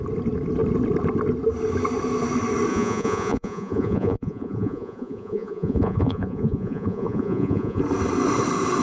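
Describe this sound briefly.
Scuba breathing heard underwater.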